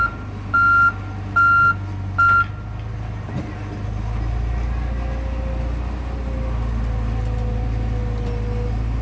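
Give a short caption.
Small crawler bulldozer's engine running under changing load as it works against a tree.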